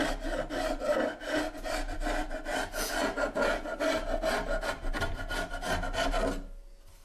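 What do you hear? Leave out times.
Old chisel scraping dried glue squeeze-out off a walnut panel.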